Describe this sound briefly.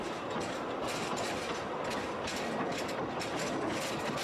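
Narrow-gauge railway carriages running along the track, heard from on board: a loud, steady rush packed with rapid clicking of wheels on the rails.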